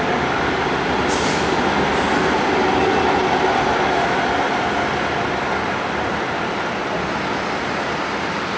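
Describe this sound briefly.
Road traffic noise in slow, queued traffic.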